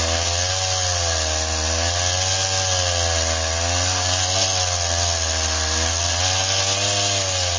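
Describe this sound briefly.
Chainsaw running and cutting into a felled tree trunk.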